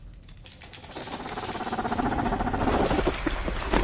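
Rapid, dense clicking with a drone beneath, starting quiet and swelling steadily louder from about a second in.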